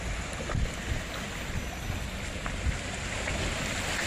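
Wind buffeting the microphone over a steady wash of water running over rocks, with the rush of water growing louder near the end.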